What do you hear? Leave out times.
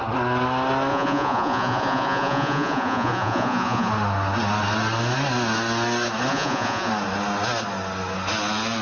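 Racing Piaggio Ape three-wheeler engine revving hard up the hill climb, its pitch climbing and dropping again and again as it shifts through the gears.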